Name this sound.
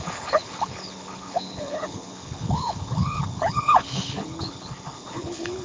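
dog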